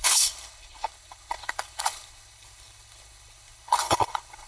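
A single shot from a suppressed AK-47 firing 196-grain Brown Bear subsonic 7.62x39, followed by a few light clicks and, near the end, one sharp knock.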